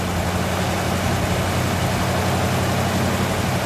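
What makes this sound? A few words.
car engine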